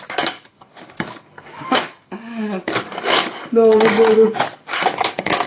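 Small metal tins knocking and clinking against each other and against a plastic refrigerator door shelf as they are picked up and moved by hand: a series of sharp knocks, the loudest about one and a half seconds in.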